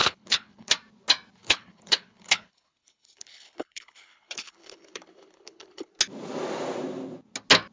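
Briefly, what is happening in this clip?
Small magnetic balls clicking sharply as strips of them snap together, with rattling and scraping as they are slid and pressed into place on a table.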